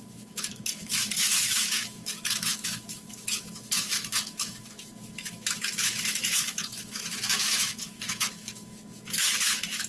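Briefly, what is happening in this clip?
Sea salt shaken out of a canister's shaker lid onto a raw duck: repeated bursts of granules pattering, with short pauses between shakes.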